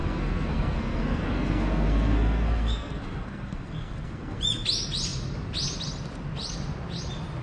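Small birds chirping: a quick run of about five high calls, each falling in pitch, a little past the middle, with a few single chirps around it. Under them, a low rumble fades out at about three seconds in.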